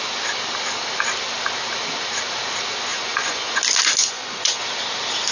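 Small paintbrush dabbing and scrubbing on textured paper: faint light strokes, then a short run of louder scratchy strokes about three and a half seconds in.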